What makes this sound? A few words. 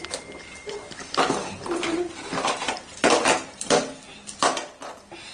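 baby walker tray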